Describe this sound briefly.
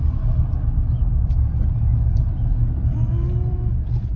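Low, steady rumble of a car's engine and tyres heard from inside the cabin as the car rolls slowly along a street, with a few faint clicks.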